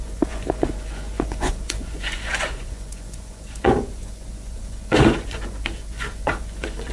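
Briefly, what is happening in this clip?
Cardboard boxes being knocked, pushed and scraped by a playing cat on a wooden floor: irregular hollow knocks and taps mixed with short rustling scrapes.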